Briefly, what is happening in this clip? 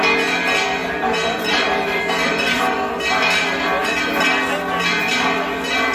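Church bells ringing in a rapid, continuous peal, many strikes overlapping so the ringing never lets up.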